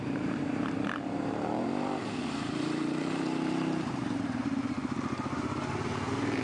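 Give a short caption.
Quad bike (ATV) engines, among them a Kawasaki ATV, running and revving on a dirt track, the pitch rising and falling as the throttle is worked.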